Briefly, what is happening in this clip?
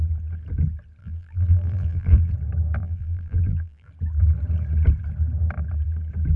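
A cedar-framed, cloth-covered sliding-seat rowing wherry under way, heard from on board.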